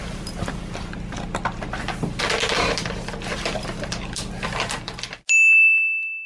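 A husky eating dry kibble from a ceramic bowl, with steady crunching and clicking as it chews and noses the bowl. Near the end the eating sound cuts off, and a single bright ding of a message alert rings out and fades over about a second and a half.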